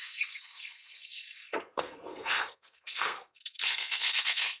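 Hand sanding of a small wooden dowel rod with folded sandpaper: a few separate rubbing strokes, then a quick run of short back-and-forth strokes near the end. A high whine fades out over the first second and a half.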